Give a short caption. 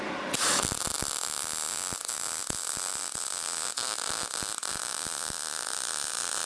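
MAG welding arc from a Weldinger MEW 202 SYN synergic welder with 0.6 mm wire on thin steel sheet.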